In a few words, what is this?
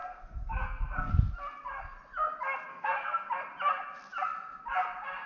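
beagle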